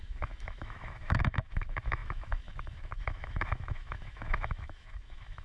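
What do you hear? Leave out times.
Mountain bike riding fast down a dry dirt singletrack: a steady rush of tyre and air noise with frequent sharp knocks and rattles from the bike over bumps, heavier clusters of them several times.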